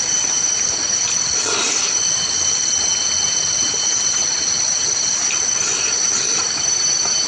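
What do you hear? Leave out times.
A steady, faint, high-pitched chorus of insects, held at a few pitches, with soft clicks and smacks of chewing scattered through it.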